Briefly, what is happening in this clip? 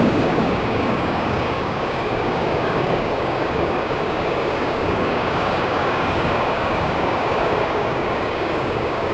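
London Underground Northern Line train (1995 stock) heard from inside the carriage.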